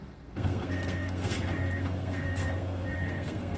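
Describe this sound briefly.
Diesel engine of a 20-ton amphibious excavator with a Komatsu PC200 upper running steadily.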